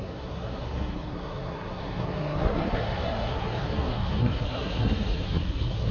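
Steady low rumble under a noise haze with wind buffeting the microphone, growing louder about two and a half seconds in.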